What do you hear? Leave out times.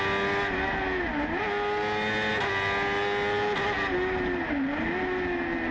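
BMW S1000RR inline-four superbike engine in a Fiat 500 hillclimb prototype, heard from inside the cockpit, running at high revs under hard acceleration. The pitch drops and rises in quick clusters as the car shifts gears and slows for bends.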